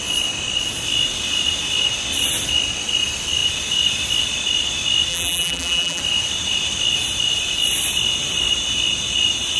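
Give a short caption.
Nocturnal forest insects, crickets among them, trilling in a steady, unbroken high chorus.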